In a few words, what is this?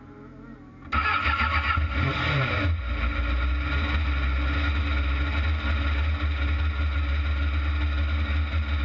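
buggy engine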